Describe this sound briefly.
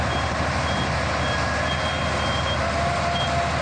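Komatsu D58P bulldozer's diesel engine running steadily while pushing soil, with a reversing alarm beeping at intervals over it.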